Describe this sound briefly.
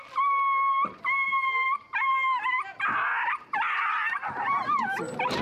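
A dog whining.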